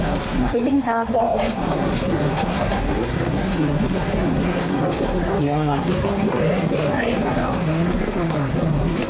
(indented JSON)
{
  "title": "bratislava, market at zilinska street - market atmosphere V",
  "date": "2010-09-18 10:45:00",
  "latitude": "48.16",
  "longitude": "17.11",
  "altitude": "155",
  "timezone": "Europe/Bratislava"
}